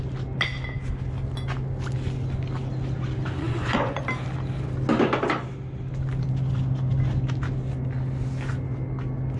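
Cargo strap being handled over a flatbed load of OSB bundles: scattered metallic clicks and clinks, with a louder clatter about four and five seconds in. A steady low hum runs underneath.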